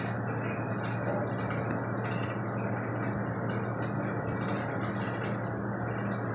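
Freezer frost crackling softly as fingers squeeze and handle it in a plastic bowl: quick, irregular little crunchy clicks, several a second, over a steady low hum.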